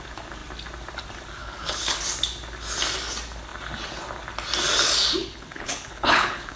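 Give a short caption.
Wet squelching and smacking of a raw sea cucumber being squeezed and handled by hand.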